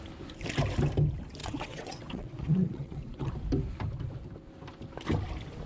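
Knocks, bumps and rustling as gear and a towel are handled on a fiberglass boat deck, with wind on the microphone and a faint steady hum underneath. The sound cuts off abruptly near the end.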